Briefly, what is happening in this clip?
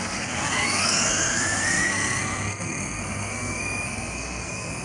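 Brushless electric motor of a hobby-grade RC buggy whining under acceleration.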